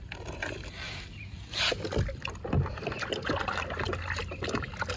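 A toy vehicle being dug out of damp sand by hand with soft scraping, then swished and rubbed in a tub of water with sloshing and small splashes. A sharp knock about halfway through.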